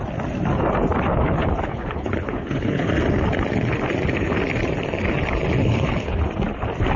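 Wind buffeting a phone's microphone: a loud, rough, uneven rumble that cuts off suddenly at the end.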